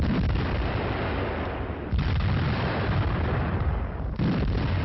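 Heavy field artillery gun firing: three loud blasts about two seconds apart, each trailing off slowly into the next.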